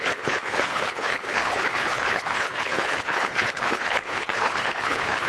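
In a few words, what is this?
audience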